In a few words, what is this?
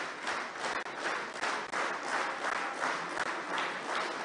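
audience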